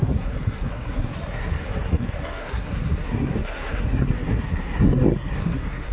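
Wind buffeting the phone's microphone in uneven low gusts, the strongest gust about five seconds in.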